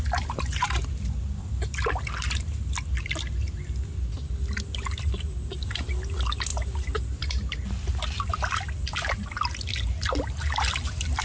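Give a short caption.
Water splashing and dripping in irregular small strokes as a hand scoops water over a baby monkey, bathing it. A steady low rumble runs underneath.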